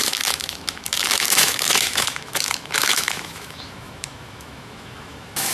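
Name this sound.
noodle packet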